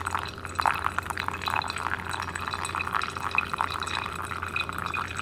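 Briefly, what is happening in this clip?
Hot water poured in a thin stream from a gooseneck kettle onto coffee grounds in a pour-over dripper, a steady trickling splash.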